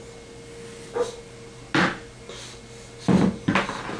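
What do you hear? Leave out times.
Hollow plastic child's chair knocking against a wooden tabletop as it is lifted up onto it: a few sharp knocks.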